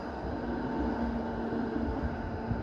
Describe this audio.
Soundscapes > Urban
ratikka8 copy
traffic, tram, vehicle